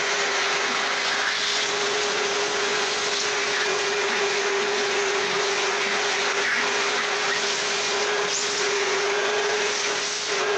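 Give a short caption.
Shop-vac running with a steady hum and a loud suction rush whose hiss shifts irregularly as the hose nozzle is drawn over a cat's fur.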